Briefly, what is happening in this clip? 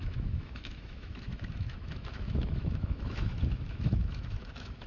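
Wind buffeting the microphone of a bicycle-mounted action camera while riding, with frequent short clicks and rattles from the bike jolting over a rough, stony road.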